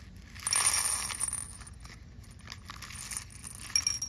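A mix of glass and metal beads poured out of a plastic bag into a clear bowl, clattering and clinking against the bowl and each other. The loudest rush comes about half a second in, with smaller spills near the end.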